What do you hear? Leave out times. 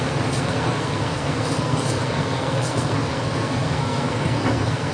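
Steady low mechanical hum, like a fan or appliance motor running.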